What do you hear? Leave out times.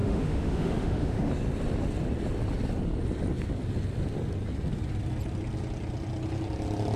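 Riding on a motorcycle: wind buffeting the microphone over a steady engine and road rumble.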